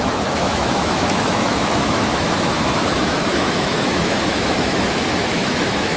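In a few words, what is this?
running water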